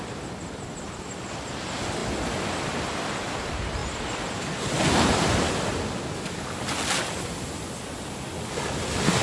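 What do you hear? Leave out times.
Sea surf on a sandy beach.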